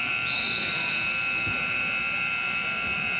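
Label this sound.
buzzer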